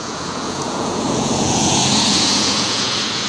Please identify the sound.
Sound effects > Vehicles
tampere car28
vehicle, automobile, car